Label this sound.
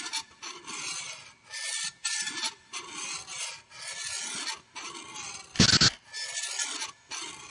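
scraping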